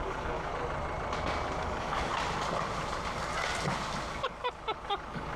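Land Rover engine running steadily while it hauls on a tow strap to drag down a half-fallen tree, with sharp cracks and knocks as the tree breaks free and falls. The loudest knocks come in a quick cluster near the end.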